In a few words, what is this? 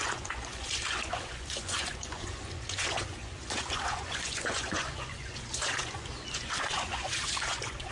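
wading footsteps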